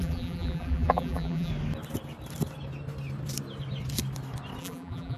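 Kitchen knife cutting young garlic stalks on a wooden chopping block in a handful of sharp knocks, with chickens clucking in the background.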